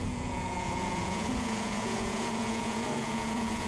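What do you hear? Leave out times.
RC Logger Eye One Xtreme quadcopter's electric motors and propellers buzzing steadily, heard from the GoPro on board. The pitch drifts a little as the throttle changes.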